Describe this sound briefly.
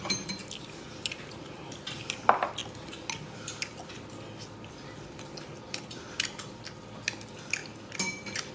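Chopsticks clicking and clinking against a porcelain bowl while picking up meat: irregular sharp ticks, a few of them ringing briefly.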